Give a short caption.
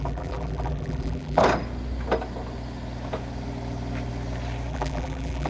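2021 Hitachi ZX33U-6 mini excavator's diesel engine running steadily as the machine slews and works its boom and bucket.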